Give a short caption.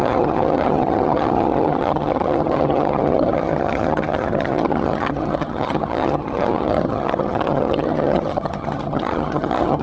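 Skateboard wheels rolling steadily over an asphalt path, with voices in the background.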